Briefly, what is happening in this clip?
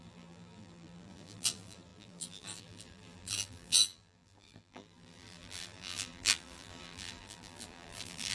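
Scattered metallic clinks and clicks of hand tools and bolts as a front brake caliper is bolted back over a new rotor, over a low steady hum.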